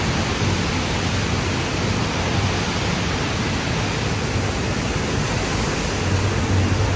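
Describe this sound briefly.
Steady outdoor street ambience.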